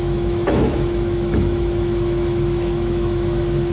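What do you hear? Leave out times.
A workshop machine's electric motor runs with a steady hum and whine.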